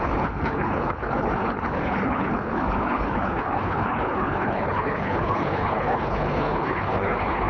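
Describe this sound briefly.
Steady jet noise from a pair of BAC Strikemaster jet trainers, each powered by a Rolls-Royce Viper turbojet, flying overhead in formation. It is a continuous rushing sound with a faint low hum beneath it.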